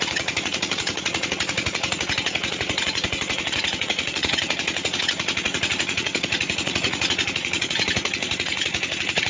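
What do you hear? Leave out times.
A Petter-type diesel engine driving a tube-well pump, running steadily with a fast, even knock, over the rush of water gushing from the outlet pipe into the tank.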